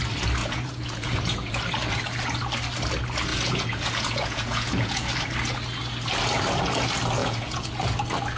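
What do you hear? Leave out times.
Tap water running and splashing in a stainless steel sink as blanched seaweed is rinsed by hand in a plastic colander set in a metal bowl, with the water swelling louder a few times and scattered small clicks and knocks.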